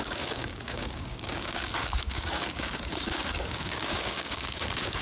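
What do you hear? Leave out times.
White tissue paper and a clear plastic packing bag crinkling and rustling as a hand digs through them in a cardboard box.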